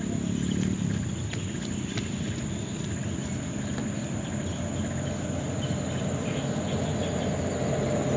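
Insects trilling steadily at a high pitch in marsh grass, with a few faint ticks. Near the end, the low rumble of an engine grows louder as it approaches.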